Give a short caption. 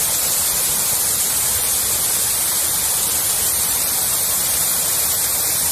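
Water falling in many thin streams down a rock-faced wall fountain.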